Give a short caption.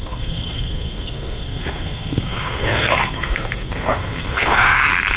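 Steady chorus of field insects in a rice paddy, several high even tones held without a break.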